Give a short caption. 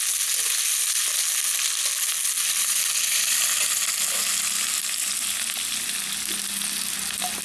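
Sliced onions and green chillies sizzling steadily in hot oil in a metal kadai, stirred with a slotted steel ladle that scrapes and clicks against the pan now and then.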